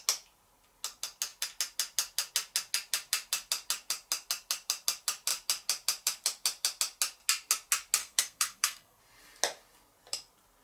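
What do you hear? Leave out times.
A Posca paint marker being shaken, its mixing ball clicking inside the barrel. A few clicks start it.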